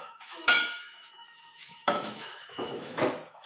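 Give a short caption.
Wooden spoon working spaghetti in a metal pan.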